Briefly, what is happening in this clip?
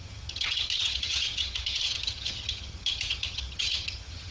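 Typing on a computer keyboard.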